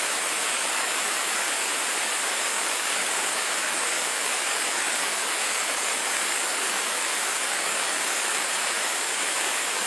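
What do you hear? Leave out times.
Staged-combustion kerosene–liquid-oxygen rocket engine firing at steady state during a long-duration test burn: a loud, constant, unbroken rushing hiss, heavy in the highs with almost no deep rumble.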